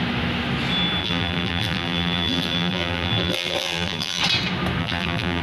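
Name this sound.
pots and pans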